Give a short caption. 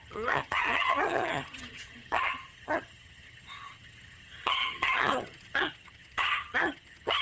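Yorkshire terrier puppy barking in short volleys.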